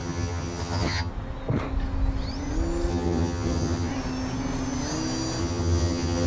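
E-flite Edge 540 QQ's electric motor and propeller whining in flight, the pitch dipping, then rising and falling as the throttle changes and the plane moves. A sharp click comes about two seconds in, and wind rumbles on the microphone during the first second.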